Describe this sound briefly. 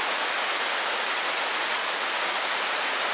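Water of waterfalls and rocky cascades rushing and splashing, a steady full hiss of falling water.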